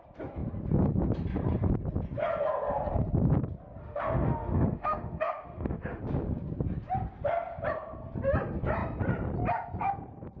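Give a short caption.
Several dogs barking and yipping in short bursts, one after another without let-up.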